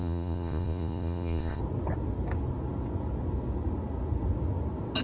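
A man drinking from a plastic bottle of red Kool-Aid: faint mouth and swallowing sounds and small clicks over a steady low car-cabin hum, with one sharper click near the end.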